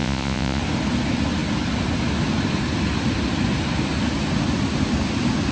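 Steady, deep rush of fast water pouring over a stream's cascades and rapids.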